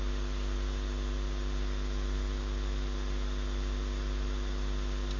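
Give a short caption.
Steady electrical mains hum with a few faint computer mouse clicks.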